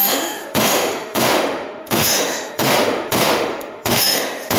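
Glock 20 pistol in 10mm Auto fired fast in a steady string, about nine shots roughly two-thirds of a second apart, each trailing off in a short echo.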